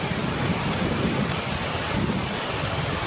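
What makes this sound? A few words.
rain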